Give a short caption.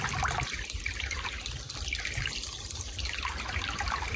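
Shallow creek trickling over stones, with a steady low rumble of wind on the microphone.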